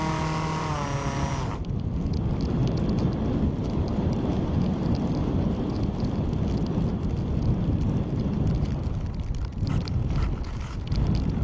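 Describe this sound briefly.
Wind rushing over the nose-mounted camera of a Bixler 2 RC foam plane in flight.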